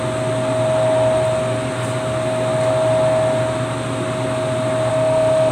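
Steady electric motor hum with a constant high whine, swelling and easing slightly every couple of seconds.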